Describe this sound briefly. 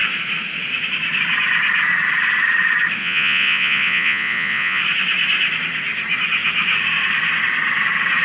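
Many frogs calling together in a dense, continuous chorus of fast pulsing trills that swells and fades in places.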